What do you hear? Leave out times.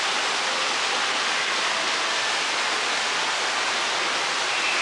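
Steady, even rushing noise throughout.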